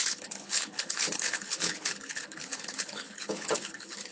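A GAN 3x3 speed cube's plastic layers being turned quickly by hand, giving rapid, irregular clicking and clacking as the layers snap round.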